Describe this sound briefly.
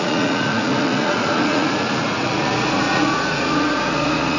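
Jet engine of a jet-powered Kenworth show truck running while the truck stands still.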